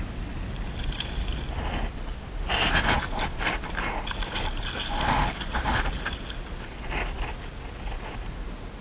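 Water splashing and sloshing in irregular bursts, loudest about two and a half seconds in, as a hooked redfish thrashes at the surface close by. Under it runs a low, steady rumble of wind on the microphone.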